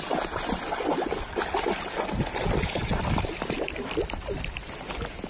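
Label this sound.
fish splashing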